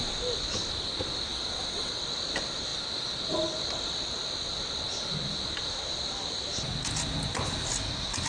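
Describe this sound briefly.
Steady high-pitched drone of insects, cricket-like, with scattered sharp knocks and clicks.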